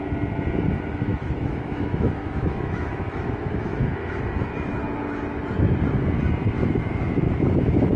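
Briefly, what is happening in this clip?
A steady drone made of several held tones, like a distant engine.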